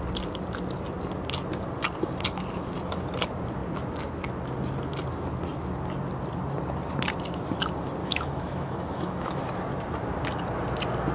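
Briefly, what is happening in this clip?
Close-up mouth sounds of a person biting and chewing grilled barbecue chicken: scattered sharp, wet clicks and smacks throughout, over a low steady hum.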